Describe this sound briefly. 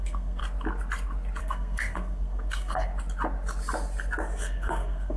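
Close-miked chewing of fried chicken: irregular crunches, wet mouth clicks and smacks.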